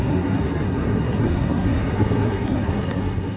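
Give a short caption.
Wind rumbling on the microphone on open water.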